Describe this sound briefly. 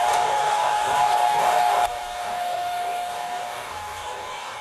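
Erector set merry-go-round model running: its small electric motor and gear train give a steady hum-like whine.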